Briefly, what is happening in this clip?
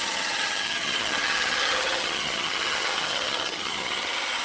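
Cordless drill turning a hole saw through lacquered pine cladding, a steady grinding as the saw teeth cut the wood for a light hole.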